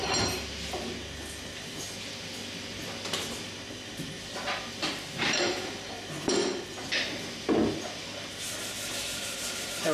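Hand press doming a titanium pendant into a polyurethane rubber pad: a handful of sharp clicks and knocks of the steel punch and press parts, the loudest about two-thirds of the way through, with rubbing and handling in between.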